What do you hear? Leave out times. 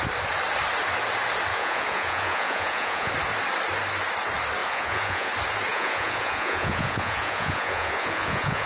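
Steady rush of a shallow river's running water.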